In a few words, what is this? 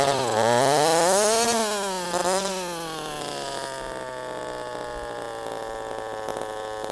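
RC car engine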